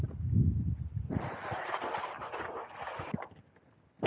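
Handling noise of a kayak being moved: a low rumble, then about two seconds of gritty rolling and scraping as it is wheeled over the ground on its cart, fading out near the end.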